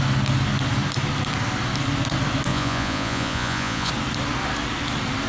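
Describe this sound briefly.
Flat-blade screwdriver tightening the hose clamp that holds a mushroom air filter on a carburettor: a handful of small sharp clicks.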